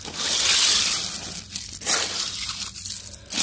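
Wet river gravel and shell crunching and grating on a sifter screen as a hand rakes through it, in a few surges.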